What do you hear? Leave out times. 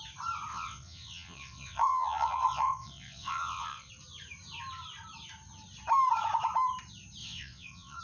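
Male zebra doves cooing.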